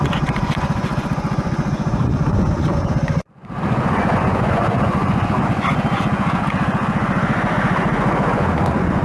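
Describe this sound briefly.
Royal Enfield Bullet's single-cylinder engine running steadily with an even, rapid beat.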